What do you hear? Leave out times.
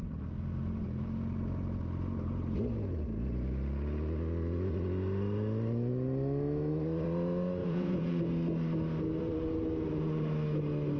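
Sport motorcycle engine heard from the bike itself: the revs drop.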